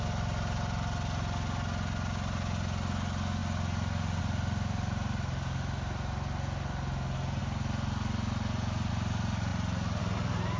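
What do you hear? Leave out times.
Riding lawn mower's engine running steadily as the mower drives along, pushing snow with a plow blade.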